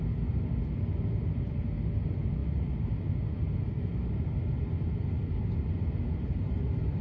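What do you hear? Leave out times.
Steady cabin noise of an airliner descending on approach: engine noise and rushing air, strongest low down, with a faint steady whine above it.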